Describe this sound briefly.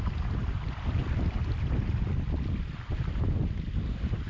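Wind buffeting the microphone in uneven gusts over the rush of sea and wake churning past the stern of a sailboat running downwind.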